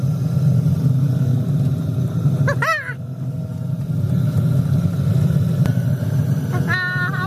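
Diesel air heater running with a steady low drone from its blower: the heater has lit and is putting out hot air.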